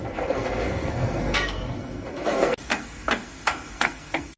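Hammer striking a Scania truck's differential housing: a run of about six sharp metal blows, roughly three a second, starting about halfway through, as the housing cover is knocked loose.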